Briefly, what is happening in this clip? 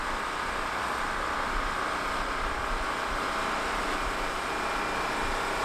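A Steiger Cougar II articulated tractor's diesel engine runs steadily under load, pulling a tillage implement.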